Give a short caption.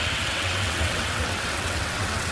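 Heavy rain pouring onto a street, a steady hiss with a low rumble underneath.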